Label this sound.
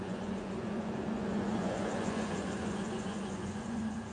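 diesel train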